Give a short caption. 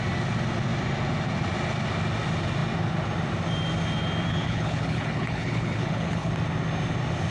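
Diesel engines of heavy Caterpillar earthmoving machines, a crawler bulldozer push-loading a wheel tractor-scraper and a motor grader, running at work.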